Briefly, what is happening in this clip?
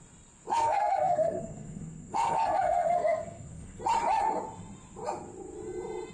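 Indian Spitz barking on guard, single sharp barks.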